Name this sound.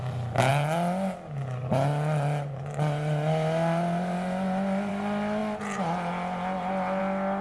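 rally car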